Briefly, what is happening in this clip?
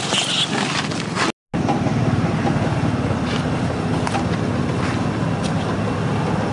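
Steady outdoor background noise.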